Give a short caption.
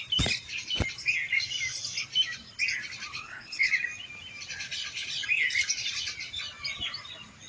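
Many small birds chirping and twittering at once, short overlapping calls with barely a pause.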